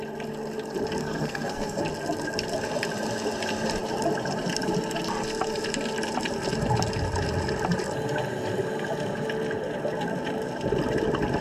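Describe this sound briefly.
Underwater sound of scuba divers breathing through their regulators: steady rushing and the bubbling of exhaled air, swelling in surges now and then.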